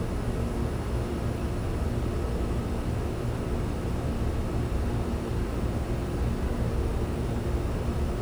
W York St, Savannah, GA, USA - In Front of a Basement
This was a recording of an outdoor sitting area outside of a basement in Savanna, GA. This was a (nearly) 200-year-old house, complete with multiple stories and a basement. I don't exactly remember, but I believe the house number was 311 (I could be mistaken). The owners of this house regularly rent it out to people staying temporarily, and I was here for a family event on two 98-degree days in spring. The specific place where this was captured was also filled with various pieces of large, noisy outdoor equipment, mostly AC vents. This recording captured the general soundscape of the area, which included some typical urban sounds, some scattered noises in the background, and, of course, the aforementioned fans. The door also opened multiple times (thankfully people were quiet!), and towards the end of the recording you can hear a couple of children and an adult trying to get my attention from the nearby overhead balcony.
26 May, ~20:00